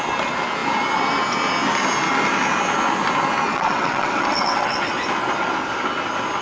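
Toy train running around its track, its small motor whirring steadily with the rattle of wheels on the rails. It is slightly louder as it passes close by in the middle, with one sharp click about four seconds in. The train is running again after a service and clean-up.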